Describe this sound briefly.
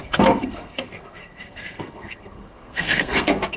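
Irregular metal clicks, taps and light knocks of hands fitting a bolt and the new shift cable end to the shift lever bracket at the base of a steering column, with a few brief brushing rustles.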